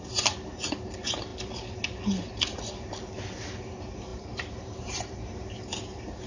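Crisp apple slices being bitten and chewed, with irregular crunches and clicks, and a short "mm" about two seconds in.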